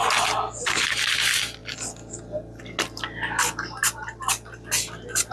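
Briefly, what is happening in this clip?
Crumpled kraft paper rustling and crinkling as a sheet is laid down.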